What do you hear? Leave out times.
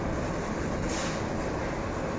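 EP2D electric multiple unit running along the track, heard from inside the train: a steady rumble of wheels and running gear.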